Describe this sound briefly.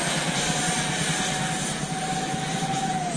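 Twin 64 mm electric ducted fans of a Freewing F-14 Tomcat RC jet whining in flight overhead.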